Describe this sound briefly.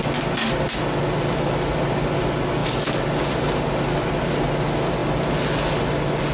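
Packing tape and protective plastic being handled and peeled off an inkjet printer.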